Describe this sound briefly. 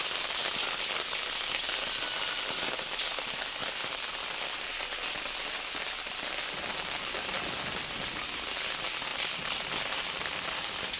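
Steady monsoon rain falling: an even hiss thick with tiny drop ticks.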